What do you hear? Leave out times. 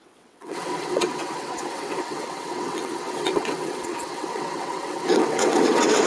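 Wood lathe spinning a magnolia blank while a bent hollowing tool scrapes out the inside of a small hollow form, with a steady faint hum underneath.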